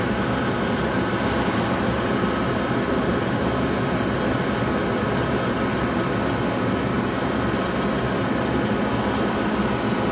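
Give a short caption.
Octagonal drum honeycomb paper machine running: a loud, steady mechanical drone with a few steady whining tones.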